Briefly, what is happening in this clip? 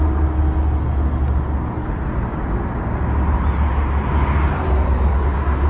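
GEPRC Cinelog 35 FPV drone's motors and propellers whining in the distance, the pitch wavering up and down with the throttle, over a steady low rumble of wind on the microphone.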